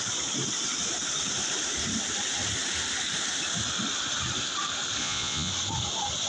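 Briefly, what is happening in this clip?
Bull-driven Persian wheel turning, its metal buckets tipping water into the channel.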